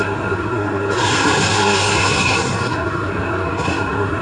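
Wood lathe motor humming steadily while a hand-held turning cutter shaves the inside of a spinning wooden cup. The hiss of the cut swells about a second in and lasts about two seconds, with a brief touch again near the end.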